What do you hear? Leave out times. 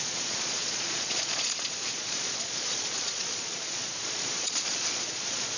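Steady hiss of outdoor background noise without speech.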